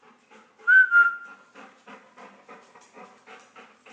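A short, loud whistle about a second in, calling a dog, then a dog panting, about three breaths a second.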